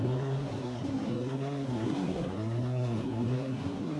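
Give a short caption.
Outboard boat engines running through rough inlet water, over a constant wash of surf and wind noise on the microphone.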